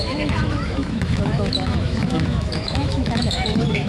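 Basketball bouncing on a hardwood gym floor during play, the knocks of the bounces heard under the steady chatter of spectators close by.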